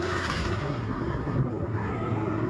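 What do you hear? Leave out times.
Auto-rickshaw engine running steadily with road rumble, heard from inside the open cabin while riding.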